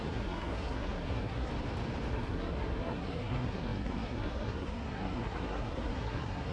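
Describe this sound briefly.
Motorcycle on the road: a steady rush of wind noise over the engine's hum, which shifts slightly in pitch.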